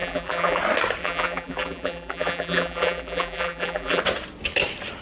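Clear plastic lid being worked off an aluminium foil takeout pan: irregular crinkling and crackling clicks of plastic and foil, with the sharpest snap near the end.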